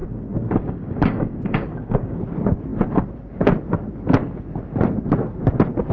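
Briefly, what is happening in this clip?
Boxing-glove punches landing in a quick, irregular run of sharp smacks and thuds, a few louder ones standing out.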